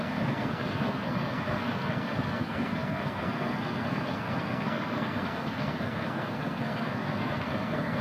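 Ginger being pounded and ground with a granite pestle in a stone mortar: a dense, steady run of dull stone-on-stone knocks and grinding.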